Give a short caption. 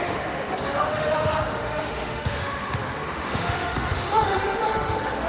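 Basketball bouncing on a hard tiled floor during live play, with players and onlookers calling out throughout; the sound echoes in a large hall.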